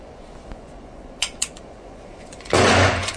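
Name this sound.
rifle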